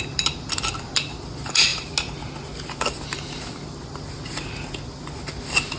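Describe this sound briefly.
Small metal clicks and knocks as a steel lever is fitted by hand onto the cast body of a VW Rabbit brake proportioning valve.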